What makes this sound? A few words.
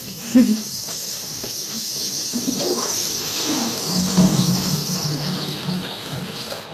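running water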